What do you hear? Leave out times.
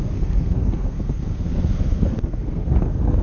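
Outboard motor of a Zodiac inflatable skiff running under way, a steady low drone mixed with heavy wind buffeting on the microphone and water rushing past the hull.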